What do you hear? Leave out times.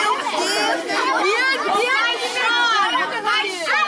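Several people talking at once: overlapping chatter of a small group of voices, continuous with no break.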